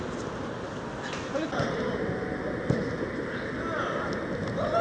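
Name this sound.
football players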